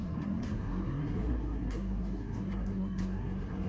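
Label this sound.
motorcycle engine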